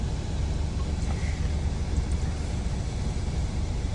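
Steady low rumble of a Ford Mustang convertible idling, heard from inside its cabin.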